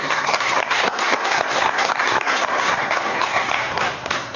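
Small audience applauding with many hand claps; it starts at once and dies away after about four seconds.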